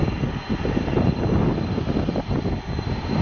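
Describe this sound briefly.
Boeing 747-400 jet engines running as the four-engined airliner rolls along the runway: a steady loud rumble with a thin high whine over it.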